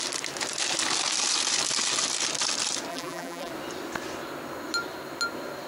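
Plastic shopping bag crinkling and rustling for about three seconds, then a few faint, evenly spaced pitched plinks near the end.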